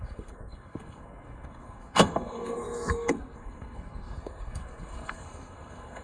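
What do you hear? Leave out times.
Electric door-release actuator of an SSC Tuatara.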